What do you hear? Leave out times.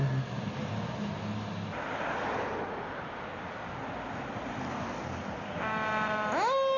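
Fire trucks responding under lights and sirens.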